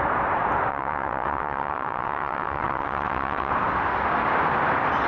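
Steady, even background rush with no distinct calls, only a few very faint high chirps.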